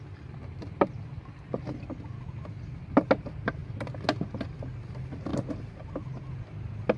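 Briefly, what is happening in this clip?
Clear plastic bottles crinkling and clicking in the hands as they are squeezed and shaken to tip small catfish out. The sound comes as irregular runs of sharp crackles with short pauses between them.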